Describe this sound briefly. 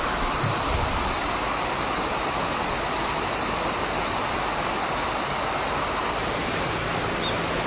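Autumn crickets and other insects chirring in a steady high chorus over the rushing of a river. The chorus and the water change abruptly in pitch and loudness several times.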